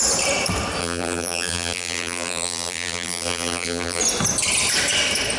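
Basketball being dribbled on a wooden gym floor, with dull thuds of the ball. Sneakers squeak sharply on the court several times as players run, in a large hall.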